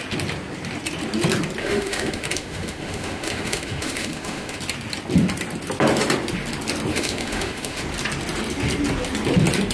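Soroban (Japanese abacus) beads flicked rapidly by fingers, a dense run of light clicks as calculations are worked, with one louder knock about six seconds in.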